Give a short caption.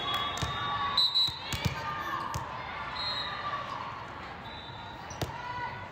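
The echoing din of a large hall full of volleyball courts: scattered thumps of volleyballs being hit and bouncing on the floor over a murmur of voices. Short high-pitched tones cut through.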